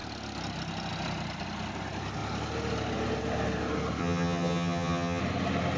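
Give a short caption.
Sonalika tractor's diesel engine running under load as it pulls through deep paddy mud.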